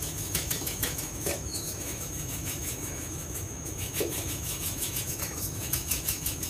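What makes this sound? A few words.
sieve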